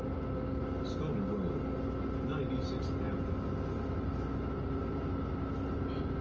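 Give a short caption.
Cabin of a 2007 New Flyer D40LFR diesel city bus on the move: steady engine and drivetrain drone with a held whine over road rumble. There are a few light rattles and knocks.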